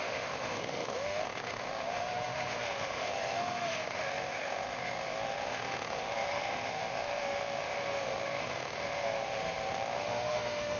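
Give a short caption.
Takyo TK-2P earth auger's 52 cc single-cylinder two-stroke engine running hard while its 20 cm auger bores into rock-filled, very hard soil; the engine pitch sags and recovers again and again as the bit bites under load.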